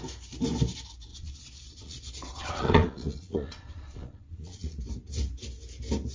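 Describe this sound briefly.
Small brush dabbing and scrubbing poly shade (tinted polyurethane) into a deeply carved wood surface in irregular soft strokes.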